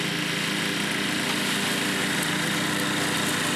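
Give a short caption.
PowerSmart 209cc walk-behind gas mower's single-cylinder four-stroke engine running steadily under load while cutting and bagging grass.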